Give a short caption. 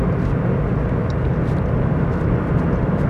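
Steady road and wind noise of a car driving along a highway at speed, a low even rumble with a few faint ticks.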